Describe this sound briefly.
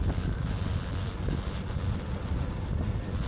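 Honda CB400 motorcycle engine running steadily while riding, under wind noise on the microphone.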